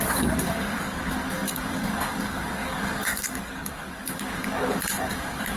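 Plastic candy packaging crinkling and clicking as fingers peel the film off a round plastic-cased candy: scattered sharp clicks, with a quick cluster of them near the end.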